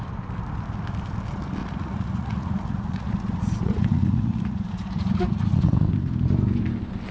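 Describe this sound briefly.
Outdoor car-meet ambience.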